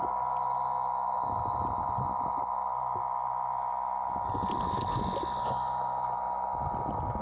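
Muffled underwater sound picked up through a waterproof camera housing: a steady hum with irregular low knocks, rumbles and crackles from the diver's movements against the rocks.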